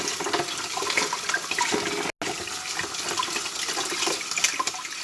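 Water splashing and running as plastic combs are rinsed by hand in a tub of cool water, with many small irregular splashes. The sound drops out for an instant a little past halfway.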